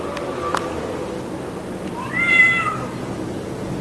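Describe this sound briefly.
Tomcat meowing in a territorial standoff.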